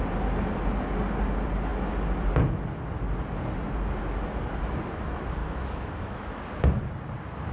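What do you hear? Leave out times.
Distant aerial firework shells bursting.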